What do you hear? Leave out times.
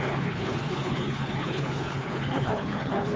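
Fire apparatus engine running steadily at a fire scene, a constant low drone, with faint distant voices.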